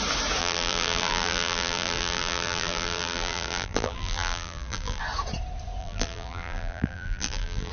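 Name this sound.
frying pan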